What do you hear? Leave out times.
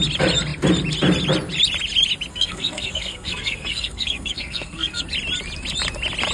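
A flock of ducklings peeping continuously while feeding from a shallow metal tray of soaked grain and water.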